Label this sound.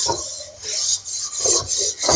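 whiteboard eraser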